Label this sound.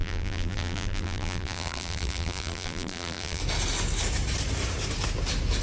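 deer footsteps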